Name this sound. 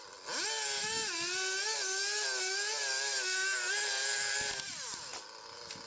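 chainsaw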